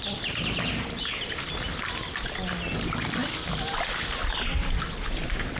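Wild boars wading and rooting in a shallow muddy pool: irregular splashing and sloshing of water and mud, with short low grunts.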